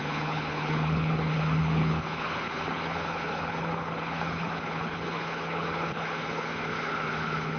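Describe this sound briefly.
Unimog engine running as the truck crawls over rocks.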